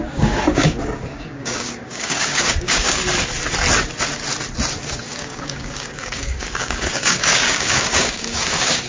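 Tissue paper and plastic packaging crinkling and rustling in irregular bursts as clothes are handled and lifted out of a box.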